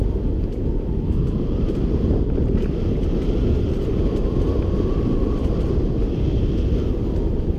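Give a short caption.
Wind buffeting a helmet or handlebar camera microphone on a fast mountain-bike descent, a loud steady rumble, over tyres rolling on a loose dirt trail with scattered small clicks and rattles from the bike.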